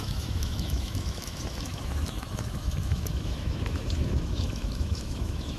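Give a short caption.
Sausages, ćevapi and potatoes sizzling in a tanjurača disc pan over a crackling wood fire.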